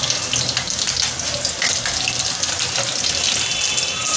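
Batter-coated Bombay duck fillets frying in hot oil: a steady sizzle full of small crackling pops. Near the end a wooden spatula knocks and scrapes against the pan once as the pieces are turned.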